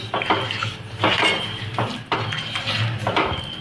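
Ladle stirring thick gravy in a nonstick kadai, knocking and scraping against the pan about seven times at irregular intervals.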